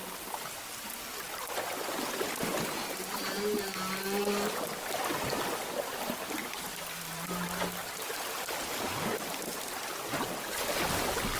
Saint gilles les bains, Whales sound hydrophone
prise de son pour le tournage de signature au large de saint gilles ile de la reunion
26 August 2010, 20:17